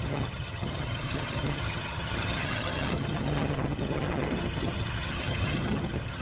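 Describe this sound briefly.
JCB 214 Series III backhoe's diesel engine running.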